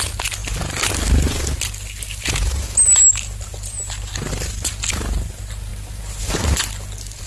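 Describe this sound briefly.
Tits at a bird feeder pecking and tapping at seeds: a scattered run of light clicks and cracks.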